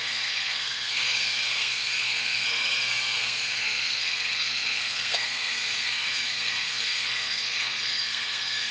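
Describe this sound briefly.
Cordless drill spinning a stone cylinder hone up and down inside a cylinder bore of a cast-iron 5.7 Vortec small-block V8.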